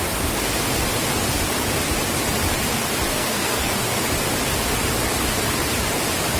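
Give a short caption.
Steady rush of falling water from a mountain waterfall and its small cascades, a dense even noise.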